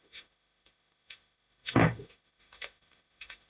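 Light clicks and rustles of beaded wire leaves being handled as green floral tape is wound around their stem, with one louder thump about one and a half seconds in.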